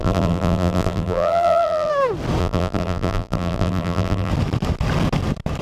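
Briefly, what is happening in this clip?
Kawasaki motorcycle engine running on the move, its pitch shifting with the throttle, over a steady rush of wind and wet-road noise.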